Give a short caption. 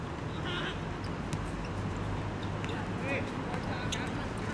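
Players' short shouts and calls during a small-sided football game, with a few sharp knocks of the ball being kicked, over a steady background hiss and hum.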